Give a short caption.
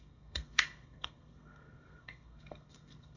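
Box cutter blade cutting and scraping at the edge of a clear plastic chassis plate, to shave out room for a nut. The cuts come as a handful of sharp, separate clicks and snaps.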